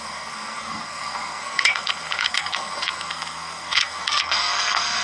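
Firecracker fuse burning with a steady hiss over the last second and a half, after a scatter of sharp clicks and crackles in the middle.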